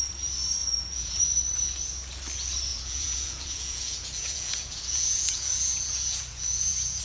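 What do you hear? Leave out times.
Insects chirping in a steady, high-pitched, pulsing chorus.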